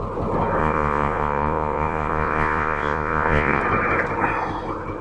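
The diesel engine of an old Kato 25-ton truck crane running steadily after being revived, without smoke. A louder rushing sound with a steady whine rises about half a second in and eases near the end.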